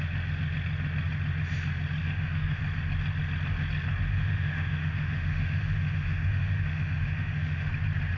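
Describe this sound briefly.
Engines of bridge erection boats running steadily on the water, a constant low drone with a hiss above it.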